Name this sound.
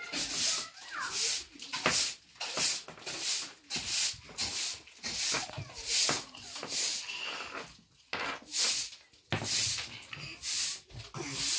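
broom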